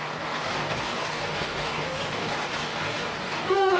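Steady hiss of thunderstorm rain. Near the end a woman's voice comes in with a long, wavering hum.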